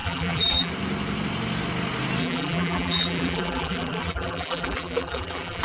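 Fuel pump keypad beeping: three short high beeps as buttons are pressed, over a steady low hum. A few clicks and knocks follow near the end as the nozzle is handled.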